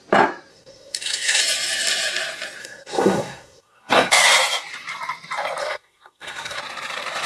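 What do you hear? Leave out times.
Water poured into a stainless steel cooking pot, in separate short pours. Sharp metallic knocks come before them.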